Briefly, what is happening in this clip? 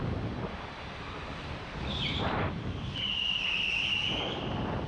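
Rental go-kart running hard on the track, its motor and rolling noise dipping briefly a few times.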